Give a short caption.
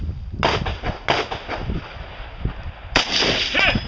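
Several rifle shots from an AR-type semi-automatic rifle, sharp cracks at uneven spacing.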